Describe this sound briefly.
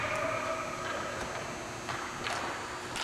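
Hockey game play.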